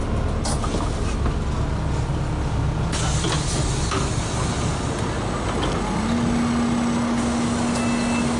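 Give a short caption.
New Routemaster diesel-electric hybrid bus running as it drives and draws up, heard from beside its doors, with a low drive hum that rises and falls.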